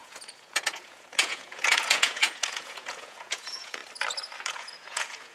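Dek hockey play: a scattered run of sharp clacks and knocks from hockey sticks hitting the ball and each other, busiest about one and a half to two and a half seconds in.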